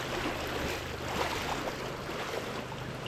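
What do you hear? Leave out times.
Fast, shallow river water rushing and splashing around a wader's legs and over rocks, a steady rush with brief splashes.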